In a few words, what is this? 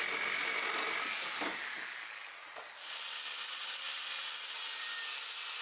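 angle grinder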